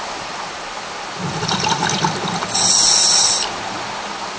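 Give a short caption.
Scuba diver breathing through a regulator underwater: a softer rush of inhaling.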